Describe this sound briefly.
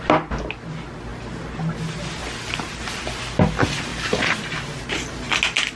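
Hand pepper grinder being twisted over a raw beef steak.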